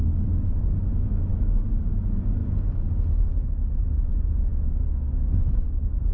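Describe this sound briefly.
Volvo 740 GL driving at a steady pace: a steady low engine and road rumble, with faint short ticks now and then.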